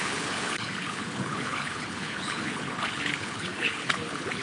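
Swimmers in a pool: a steady wash of moving water with a few small splashes.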